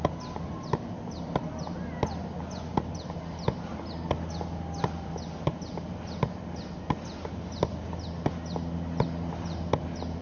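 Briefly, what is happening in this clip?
Soccer ball being kicked up again and again in non-stop keepie-uppie juggling.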